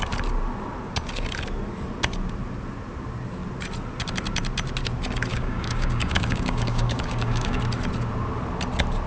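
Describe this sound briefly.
Typing on an Iris split mechanical keyboard fitted with 62g Zilent silent tactile switches: quiet, muted keystrokes in a rapid, continuous run, partly drowned out by a steady low background rumble.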